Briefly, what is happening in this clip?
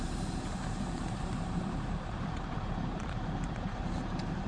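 Straight truck's engine running with a steady low rumble, heard from inside the cab as the truck moves off in a low gear.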